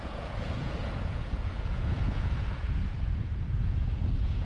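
Wind buffeting the microphone with a steady low rumble, over the hiss of small waves washing onto a sandy beach. The wind gets a little louder toward the end.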